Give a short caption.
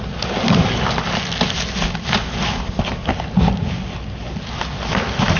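A cardboard box being opened and unpacked: flaps pulled open and plastic wrapping rustling and crinkling.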